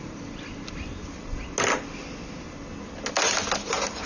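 Handling noise: one sharp click a little under two seconds in, then a short cluster of clicks and rattles near the end as the aluminium LED batten light and its wire are handled.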